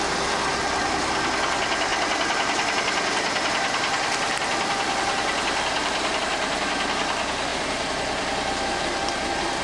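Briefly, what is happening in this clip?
Kenworth truck's diesel engine running steadily as the tanker rig manoeuvres at low speed, its pitch wavering slowly as the revs change.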